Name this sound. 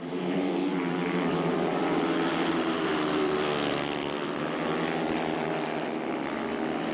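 speedway motorcycle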